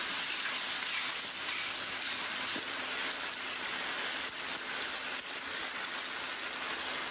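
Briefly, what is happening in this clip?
Steady loud hiss of potato cubes frying in oil in a large wok, with a low steady hum underneath.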